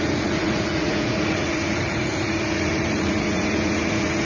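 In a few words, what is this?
pressure washer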